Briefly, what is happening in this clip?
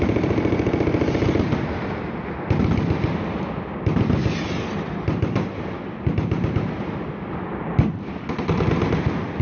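Many machine guns firing at once in continuous automatic bursts, a dense rattle of overlapping gunfire.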